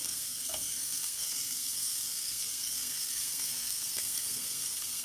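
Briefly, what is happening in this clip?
Whole shell-on shrimp sizzling as they fry in a pan, a steady high hiss, with irregular clicks and scrapes of a spatula stirring them against the pan.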